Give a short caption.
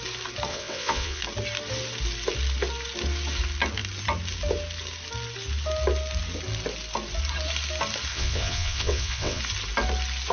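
Chopped garlic and onion sizzling in hot oil in a nonstick pan, with frequent sharp clicks and taps as pieces drop in and are stirred.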